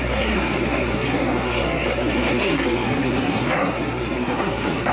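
Hitachi hydraulic excavator's diesel engine running steadily under load while it digs with its bucket, with a sharp knock a little before four seconds in.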